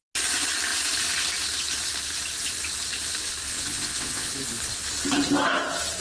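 Sliced onions sizzling in hot oil in a large aluminium cooking pot: a steady frying hiss that eases slightly over the seconds. A short burst of voice comes near the end.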